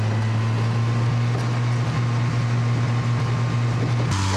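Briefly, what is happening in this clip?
Snowmobile engine running steadily while it tows over snow.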